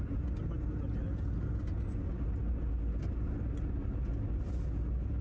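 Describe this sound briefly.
Steady, loud low rumble of a moving car heard from inside the cabin: engine and road noise.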